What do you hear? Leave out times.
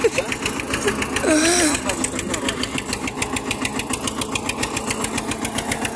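Tractor engine running with a rapid, even knock while pulling a trolley loaded with sugarcane.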